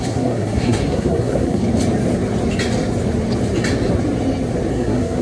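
Steady low rumble and hum of laundromat washers and dryers running. A few brief rustles of a cotton hoodie being handled and pulled on over the head sit on top.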